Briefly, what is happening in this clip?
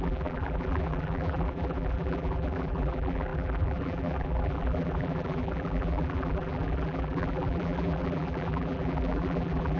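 Loud, steady wind roar and a low drone on a camera carried on a moving bike, with the level pinned at full scale and no change in pace throughout.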